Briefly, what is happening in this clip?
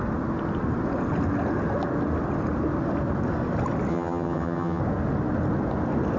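Steady rush of shallow river current.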